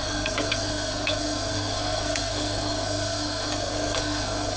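Steady hum of a phone/tablet screen laminator's machinery, with about six light clicks and taps as a sheet and mold are positioned by hand on its metal work plate.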